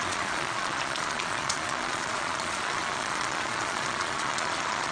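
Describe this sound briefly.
Steady rain falling.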